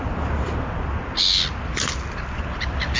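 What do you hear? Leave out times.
Birds calling overhead: a dozen or so short, harsh calls scattered through, over a steady low rumble.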